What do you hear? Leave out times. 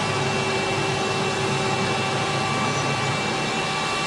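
Demolition machinery running steadily.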